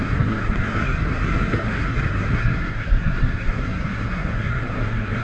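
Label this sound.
skiing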